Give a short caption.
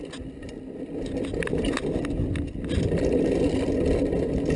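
Mountain bike running fast down a dirt trail: a steady rumble of tyres on dirt, broken by knocks and rattles as the bike hits bumps.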